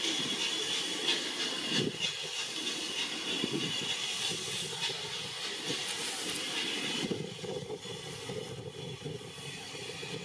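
Steam locomotive with steam hissing, which drops away about seven and a half seconds in.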